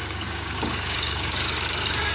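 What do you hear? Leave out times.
Sonalika DI-50 tractor's diesel engine running steadily as it pulls a trailer loaded with sand over soft ground.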